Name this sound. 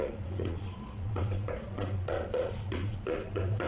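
spatula scraping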